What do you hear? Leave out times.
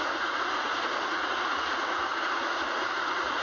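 Passenger train passing close by at speed.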